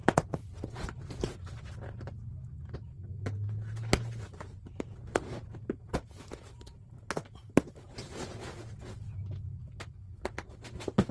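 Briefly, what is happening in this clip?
Irregular sharp snaps and clicks as a vinyl car seat cover is pulled apart by hand, its panels and foam-backed layers tearing loose from the seat foam, over a steady low hum.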